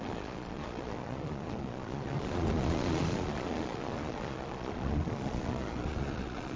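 Wind noise on the microphone over a steady rush of sea and waves, with a louder rush about two seconds in that lasts about a second.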